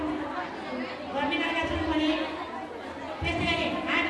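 Speech only: a woman talking into a microphone, amplified over a PA loudspeaker.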